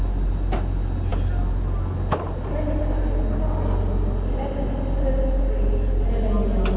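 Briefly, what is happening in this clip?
Steady low hum of a five-car LNER Azuma train standing at the platform, with indistinct voices and occasional sharp knocks over it.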